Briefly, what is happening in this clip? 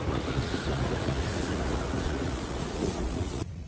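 Thunderstorm with heavy rain pouring down.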